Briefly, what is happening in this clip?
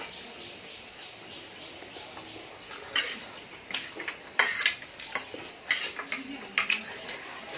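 Metal fork and spoon clinking and scraping against a serving tray as ramen noodles are stirred and twirled.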